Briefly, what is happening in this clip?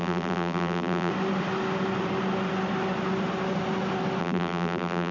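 Tractor-powered mini rice mill hulling paddy, running steadily: a loud, even mechanical drone with a constant low hum.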